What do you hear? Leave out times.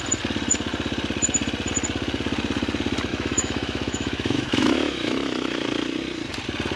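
Husqvarna FX350 dirt bike's single-cylinder four-stroke engine running at a changing throttle, rising and falling, with repeated knocks and clatter of rocks under the tyres and through the suspension.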